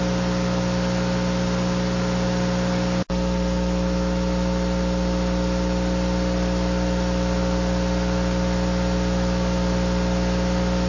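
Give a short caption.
Steady electrical mains hum made of several fixed tones over a faint hiss.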